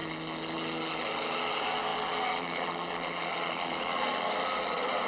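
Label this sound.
race car engine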